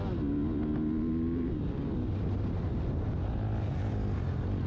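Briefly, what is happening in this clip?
Motocross motorcycle engine revving, its pitch climbing and dropping back again and again, over a heavy low rumble.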